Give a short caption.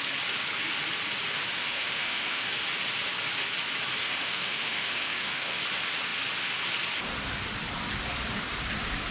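Steady, even hiss of falling water, like rain.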